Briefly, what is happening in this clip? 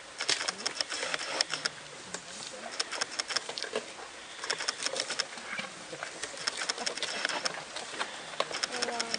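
An African elephant feeding on dry branches at close range: twigs crackle and snap in repeated clusters as it strips and chews them.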